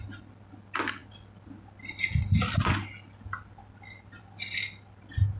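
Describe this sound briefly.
Banana leaf and brown wrapping paper rustling and crinkling as a portion of rice is folded by hand into a parcel, in two long stretches of crackling. Light scattered taps and clinks of plates and a spoon come in between.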